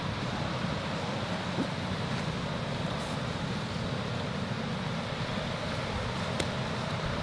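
Steady low rumbling background noise, even throughout, with no speech.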